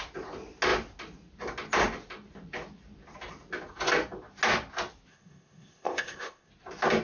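Screws being undone from a PC case fan with a screwdriver: a string of irregular sharp clicks and short scrapes of the tool and screws against the fan frame and case, about seven in all.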